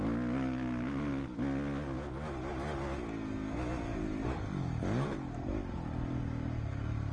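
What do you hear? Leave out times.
Dirt bike engine revving up and down as it is ridden along a dirt track, its pitch rising and falling again and again with throttle and gear changes.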